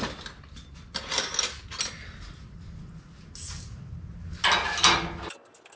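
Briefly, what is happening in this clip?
Scattered clinks and knocks of tools and metal parts being handled.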